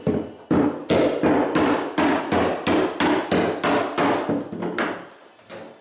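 Hammer driving the nails of wooden carpet tack strip into the floor: a quick run of sharp strikes, about three a second, thinning out about four and a half seconds in.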